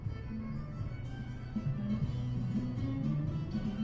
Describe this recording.
A car repair shop with open doors. And traffic passing by. Recorded using a Senheiser ME66, Edirol R-44 and Rycote suspension & windshield kit.